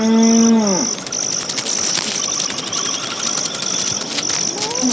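A cow lowing once, a short moo in the first second, over the steady pulsing chirp of crickets.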